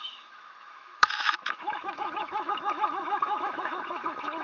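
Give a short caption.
Scuba diver breathing underwater.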